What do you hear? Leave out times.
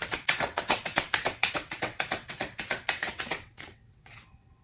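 A tarot deck being shuffled by hand.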